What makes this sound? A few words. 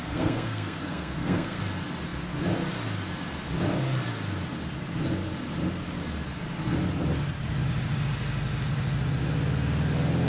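car engine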